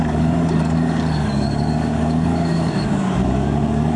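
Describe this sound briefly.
Caterpillar D6R XL bulldozer's diesel engine working hard as the dozer pushes brush and logs, its pitch sagging and recovering several times as the load comes on and eases. A high whine comes and goes over the engine.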